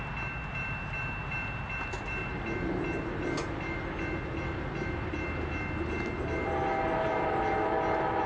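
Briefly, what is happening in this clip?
Norfolk Southern diesel freight locomotive's air horn sounding the grade-crossing signal: two long blasts, a short one and a final long one. A crossing bell rings in the background.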